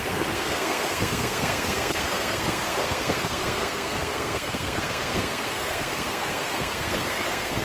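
Storm wind blowing across the microphone: a steady rushing noise with uneven low buffeting.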